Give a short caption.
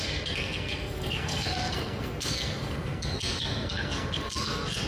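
Pet parakeet calling: a run of short chirps and squawks with rising and falling pitch.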